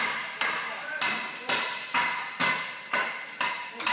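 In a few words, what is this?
hammer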